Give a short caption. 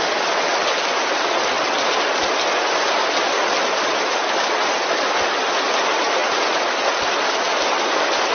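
Steady rain falling, a continuous even hiss of many drops that neither builds nor eases, with no thunder.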